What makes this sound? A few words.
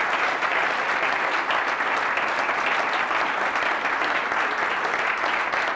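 applause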